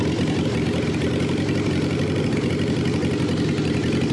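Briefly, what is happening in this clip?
Petrol engine converted to diesel, with raised compression and a diesel injection pump, running on diesel fuel. It runs steadily on the stand.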